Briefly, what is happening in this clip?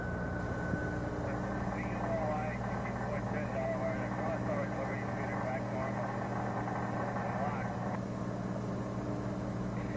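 Diesel locomotive engines idling with a steady low hum.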